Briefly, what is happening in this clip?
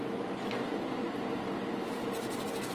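Propane torpedo heater running with a steady hum.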